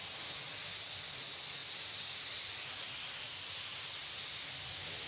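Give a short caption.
Gravity-feed paint spray gun hissing steadily as compressed air atomises a coat of candy blue paint.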